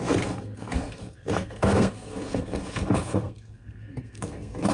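Cardboard shipping box being handled and opened by hand: a string of short rustles and scrapes, the loudest about one and a half seconds in.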